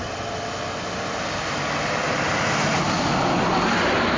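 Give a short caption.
Diesel bus and a small lorry driving past close by.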